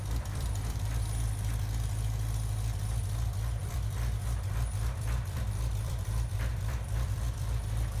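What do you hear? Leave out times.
GM LSA supercharged 6.2-litre V8 running at a steady idle.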